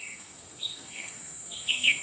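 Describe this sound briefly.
Forest ambience: a steady high-pitched insect drone.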